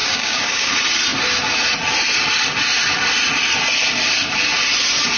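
Handheld steam cleaner blasting a jet of steam over a hookah bowl: a steady, strong hiss that wavers slightly in strength.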